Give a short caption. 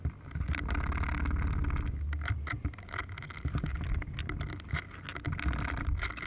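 Muffled underwater water noise picked up by a submerged camera, swelling and easing unevenly, with many sharp clicks and knocks from the camera rig and the bait line.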